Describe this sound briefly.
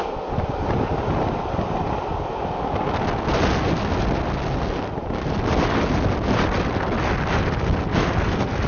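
Wind buffeting a camera microphone held out of the window of a moving railway carriage, over the train's running noise.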